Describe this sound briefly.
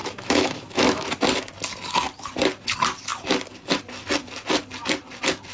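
Hard ice being bitten and chewed.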